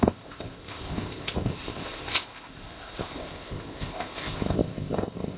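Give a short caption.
Gusting wind buffeting the microphone on an open boat, an uneven low rumble that swells and drops.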